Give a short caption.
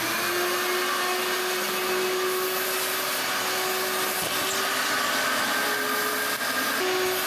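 Vacuum cleaner running continuously, its hose sucking mouse-nest debris out of a rusty motorcycle battery tray: a steady rushing noise with a whine whose pitch wavers slightly.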